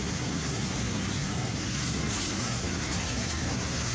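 Steady low rumbling noise of wind buffeting the microphone, with a few faint crackles about two and three seconds in.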